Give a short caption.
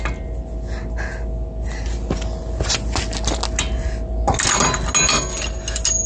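Breaker bar and 36 mm axle-nut socket clicking and clinking against the axle nut as it is tightened on the truck's front hub.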